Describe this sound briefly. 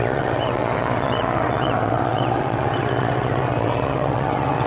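Crickets chirping in a continuous high-pitched trill, over a steady low hum and a dull background rumble that swells and fades a few times.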